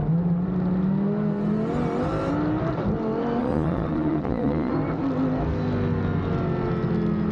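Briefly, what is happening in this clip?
Twin-turbo V10 engine of a 1500 hp Audi R8 time-attack car at speed on track. Its pitch climbs and drops repeatedly as it revs up and shifts.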